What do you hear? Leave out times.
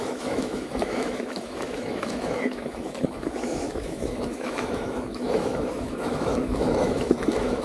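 Mountain bike ridden fast down a dirt singletrack: knobby tyres rolling on packed dirt, with the bike rattling and knocking over small bumps.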